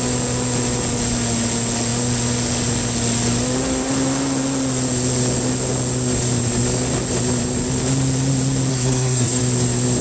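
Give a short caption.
3DR hexacopter's electric motors and propellers buzzing up close in hover and slow flight, the pitch wavering up and down as the motor speeds are constantly adjusted. A thin, steady high whine runs underneath.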